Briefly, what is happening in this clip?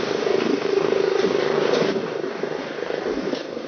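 A motor engine droning in the background.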